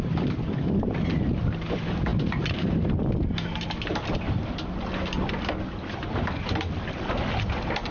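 A boat's motor running steadily at idle, with wind buffeting the microphone. In the second half there are many light clicks and knocks.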